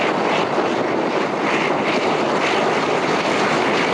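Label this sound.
turboprop aircraft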